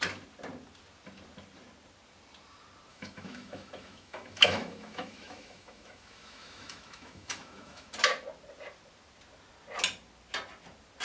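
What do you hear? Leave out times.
Sharp plastic clicks and small knocks as wire connectors are pulled off the control circuit board of a Baxi Solo 2 boiler. They come at irregular intervals.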